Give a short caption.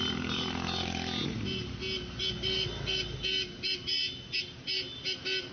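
Engines of motorcycles and cars in slow motorcade traffic, running and revving up and down.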